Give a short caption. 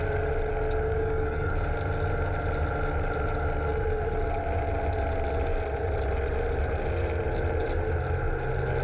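BMW K1600 GTL inline-six engine running at road speed.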